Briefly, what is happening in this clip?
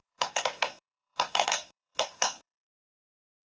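Irregular series of short, sharp taps, often two or three in quick succession, on what sounds like the same object each time.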